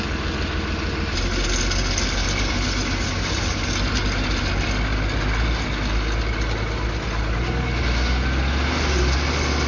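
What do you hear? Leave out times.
Engine of a truck or bus heard from inside its cab, running steadily under way.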